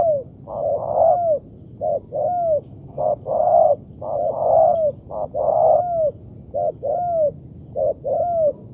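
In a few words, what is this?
spotted dove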